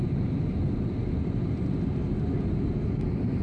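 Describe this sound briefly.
Airliner cabin noise: a steady, dense rumble of engines and rushing air heard from inside the passenger cabin, with a faint engine hum riding on top.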